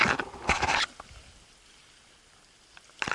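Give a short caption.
Leaves and twigs of willow brush rustling and scraping close to the microphone in several short rough bursts.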